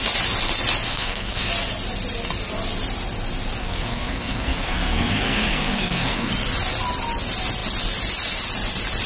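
Dry wild rue (Peganum harmala) seeds rustling and trickling as a plastic-gloved hand scoops them up and lets them pour back into a plastic sack, with crinkling of the glove and sack. A steady hissing rustle, louder at the start and again near the end.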